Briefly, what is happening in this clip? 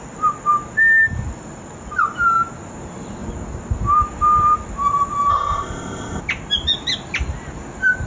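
Pied butcherbird singing a varied run of short whistled notes, rising and falling glides and rapid clicky notes, in phrases broken by short pauses, mimicking other sounds.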